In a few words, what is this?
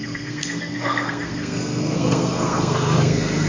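engine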